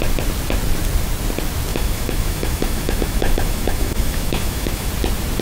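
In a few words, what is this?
stylus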